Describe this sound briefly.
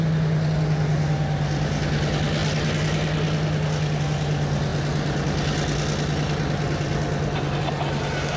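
Diesel switcher locomotive of the Indiana Harbor Belt hauling a freight train of covered hoppers and tank cars over a grade crossing.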